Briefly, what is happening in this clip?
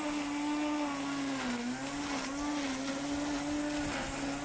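Electric string trimmer motor running steadily with a high hum while cutting grass.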